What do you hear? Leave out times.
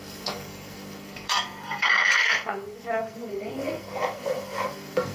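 Metal spoon scraping and clinking against an aluminium pot as minced meat is stirred while it browns.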